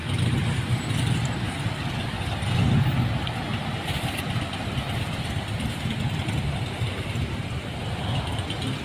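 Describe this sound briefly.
Road traffic.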